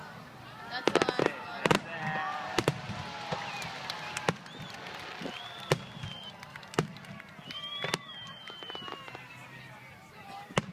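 Aerial fireworks bursting overhead: a string of sharp bangs at uneven intervals, several in quick succession about half a second in, then single reports every second or so.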